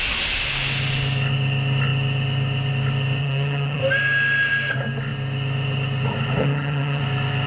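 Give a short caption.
Tkt48 steam tank locomotive standing with steam hissing from it over a steady low hum.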